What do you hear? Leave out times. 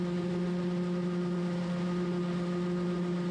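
Combine harvester running at steady speed while its unloading auger empties shelled corn into a grain cart: a loud, constant hum at one unchanging pitch.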